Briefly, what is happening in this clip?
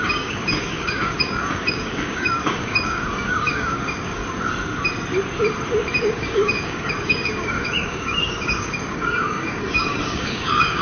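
Tropical rainforest ambience: many birds calling over one another, a rapid evenly repeated note and a steady high insect drone.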